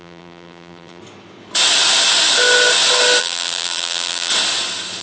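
Loud, steady white-noise hiss with its bass cut by an equalizer starts about two seconds in. Under it a telephone ringing tone sounds twice in short pulses, faint at first. The hiss eases down near the end, where the ring comes through louder.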